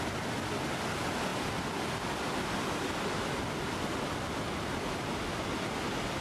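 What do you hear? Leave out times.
Ocean surf breaking on a sandy beach: a steady, loud wash of waves with no single crash standing out.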